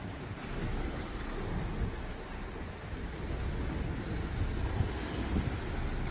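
Sea washing and breaking against the rocks at the foot of the cliffs, with wind rumbling on the microphone.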